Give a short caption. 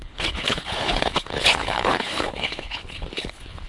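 Footsteps in boots crunching through packed, frozen snow on river ice at a walking pace, one crunch after another.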